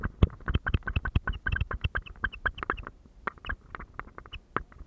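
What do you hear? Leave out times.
A terrier's rapid, rhythmic panting and body movement, picked up at very close range by a camera strapped to its back, with rubbing and knocking from the mount.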